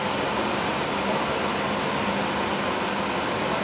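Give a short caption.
Steady hum and hiss of running industrial plant machinery.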